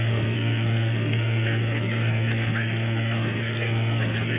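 Steady drone and hiss of the King Air 200's twin Pratt & Whitney PT6A turboprops and propellers in flight, with a constant low hum, heard through the cockpit radio/intercom audio feed.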